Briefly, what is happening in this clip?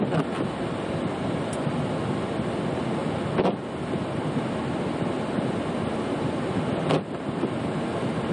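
Steady road and engine noise heard from inside a truck's cab as it drives on a snow-covered road, with the windshield defrost fan blowing.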